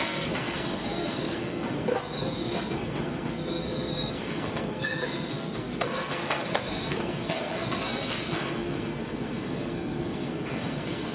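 Rotor aluminium die-casting machine running: continuous machinery noise with a thin high tone that comes and goes. Two bursts of hissing, about half a second in and near the end, and a sharp knock about two and a half seconds in.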